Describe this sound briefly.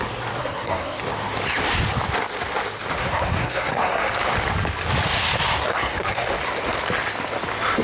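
Hoofbeats of a Percheron-Appaloosa cross horse being ridden on sand footing.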